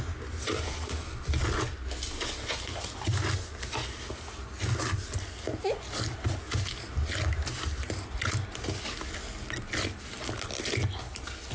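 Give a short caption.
Slime pressed and squished by hand, giving sharp sticky crackling pops.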